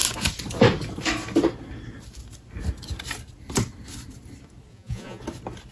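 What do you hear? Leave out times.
Baseball cards being handled and set aside on a tabletop: a few sharp taps and clicks.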